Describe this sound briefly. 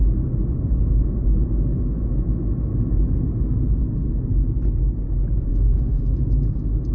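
Steady low road and engine rumble heard from inside a moving car's cabin.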